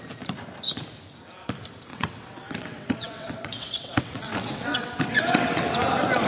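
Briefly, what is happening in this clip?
Indistinct voices calling out over basketballs bouncing on a hardwood court, echoing in a large empty arena.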